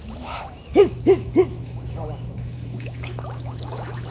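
A hunting dog barks three times in quick succession about a second in. The barks come as short rising-and-falling calls. A steady low hum starts with them and carries on underneath.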